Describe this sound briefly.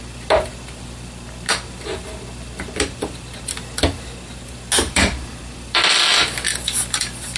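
Plastic and metal parts of a DBoys M4 CQBR SD airsoft rifle handled and taken apart: irregular clicks, clinks and knocks.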